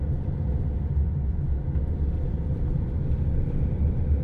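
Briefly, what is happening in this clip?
Diesel engine and drivetrain of a MAN NL323 Lions City city bus running steadily under way, heard from inside the passenger cabin as an even low drone.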